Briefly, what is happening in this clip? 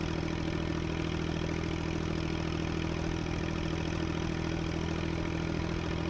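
Fordson Dexta tractor's three-cylinder diesel engine running under load at a steady pitch, heard up close from the driver's seat.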